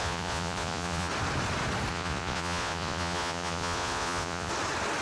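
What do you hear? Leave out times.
Steady rush of wind over the microphone of a bicycle-mounted action camera riding at speed, mixed with tyre hiss on a wet, snow-covered path.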